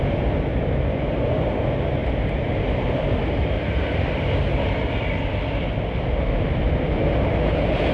Tamsui, New Taipei City - Guandu Bridge
Guandu Bridge, Contact microphone fixed on the road surface of the bridge, Zoom H4n+Contact Mic.
New Taipei City, Taiwan